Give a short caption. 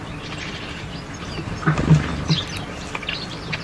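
Finches chirping in short, scattered high calls around a seed feeder, with a few louder short noises in between.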